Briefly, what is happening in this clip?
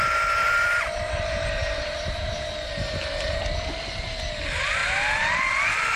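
Electric fishing reels winding in line, their motors giving a steady wavering whine in two pitches.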